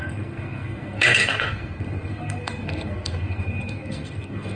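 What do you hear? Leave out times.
Kitchen clatter.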